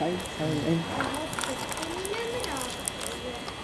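Voices talking in the background, with scattered light clicks and rattles of stones as an RC model O&K excavator scoops up a bucket of soil and rubble.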